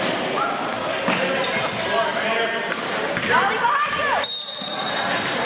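Basketball game sounds in a large, echoing gym: a basketball bouncing on the court and sneakers squeaking, with players and spectators shouting.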